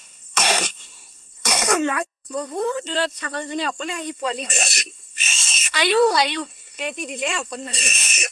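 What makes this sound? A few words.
goat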